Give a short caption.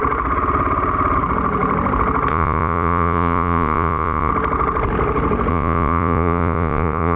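Off-road dirt bike engines idling and revving, the revs rising and falling.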